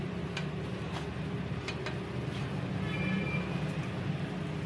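Egg and buns sizzling on a flat iron griddle over a steady low rumble, with several sharp metal taps of a spatula on the griddle as the fried egg is cut into pieces.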